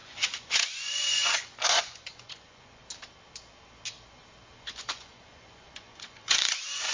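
Cordless drill with a socket spinning out the lower timing cover bolts, in two short whirring runs whose pitch rises and falls, one about a second in and one near the end. Sharp clicks of the tool and metal parts come between the runs.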